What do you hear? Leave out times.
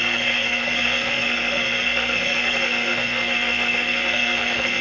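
Seagate ST-212 MFM hard drive running open, its platter spinning with a steady whine while the stepper-driven heads seek back and forth in a continuous busy mechanical buzz. The drive is damaged beyond storing data but still spins and seeks.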